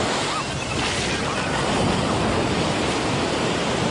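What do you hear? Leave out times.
Ocean surf washing onto a beach, a continuous noise of breaking waves with wind buffeting the microphone.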